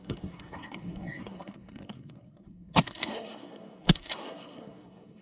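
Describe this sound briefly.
Three shotgun shots at a duck.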